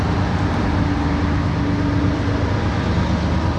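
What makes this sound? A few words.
freight train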